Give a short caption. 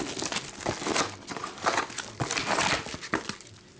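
Foil trading-card pack wrappers crinkling and being torn open by hand, in irregular crackling rustles.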